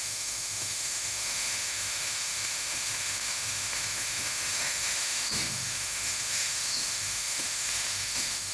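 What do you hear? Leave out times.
Meat, onion and bok choy sizzling in a hot stainless-steel wok as a metal spatula stirs and scrapes, with a steady hiss.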